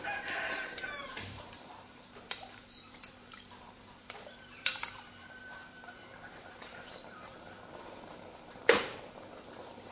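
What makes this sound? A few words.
rooster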